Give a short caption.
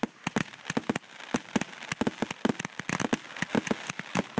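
Fireworks finale going off at close range.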